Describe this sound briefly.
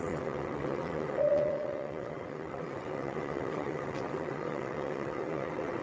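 Steady airliner cabin noise in flight: the jet engines and airflow make an even, unbroken noise with a low steady hum.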